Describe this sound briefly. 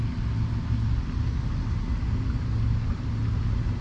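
Steady outdoor background noise: a continuous low rumble with an even hiss above it, and no distinct events.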